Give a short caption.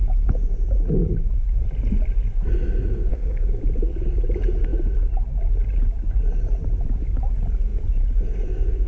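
Pilot whales calling: scattered clicks and faint short whistles over a steady low rumble of water and boat noise.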